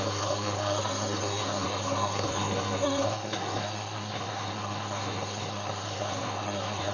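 JCB 3DX backhoe loader's diesel engine running steadily while the front loader bucket is lifted.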